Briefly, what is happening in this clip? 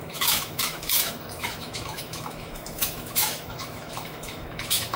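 A dog chewing a dried pollack treat: faint, irregular crunching clicks from its mouth.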